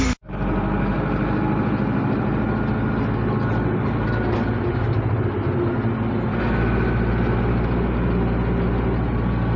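Zetor tractor's diesel engine running steadily, heard from inside the cab, broken by two brief gaps where the sound cuts out.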